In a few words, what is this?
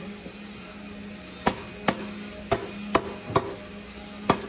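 hammer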